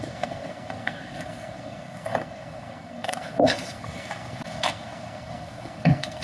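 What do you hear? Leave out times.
A cardboard baking soda box and a coconut-shell bowl being handled and set down on a tabletop: a few scattered taps and knocks.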